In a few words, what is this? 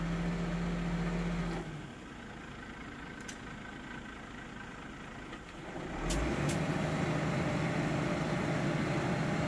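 crane truck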